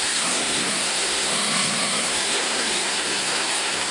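An artificial waterfall pouring steadily over sculpted rock into a pool, making a constant rushing hiss of falling water.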